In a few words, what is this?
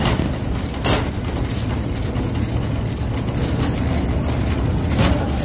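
shopping cart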